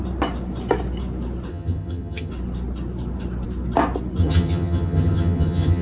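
Tableware clinks: two small clicks in the first second, then a sharp knock about four seconds in as a glass mug is handled on the table. A faint, regular ticking and a low hum run underneath, and the hum gets louder about half a second after the knock.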